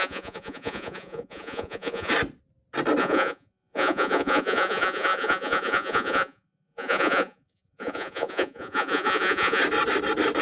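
Nail file rasping quickly back and forth along the cut plastic edge of a window opening in an RC truck body, smoothing the scored cut. It comes in four or five spells with brief pauses between them.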